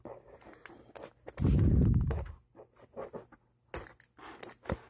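Handling noise close to the microphone: scattered clicks and taps, with a louder dull bump about one and a half seconds in.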